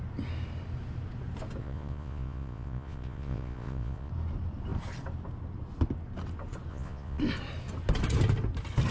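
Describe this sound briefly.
Vehicle engine idling steadily, with scattered knocks and clatter of items being handled over it.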